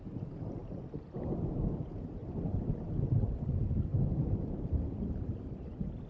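Low rolling rumble of thunder, swelling about a second in and easing off near the end.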